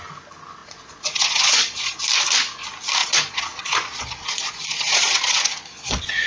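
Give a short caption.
Thin Bible pages being turned by hand: a series of irregular papery rustles and flips.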